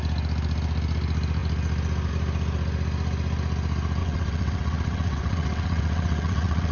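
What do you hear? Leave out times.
Kawasaki twin-cylinder engine of a ride-on mower running steadily, heard loud and close, with its valve clearances freshly adjusted.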